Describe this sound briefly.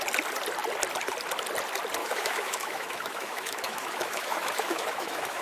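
Shallow stream running over rocks: a steady rushing and babbling of water.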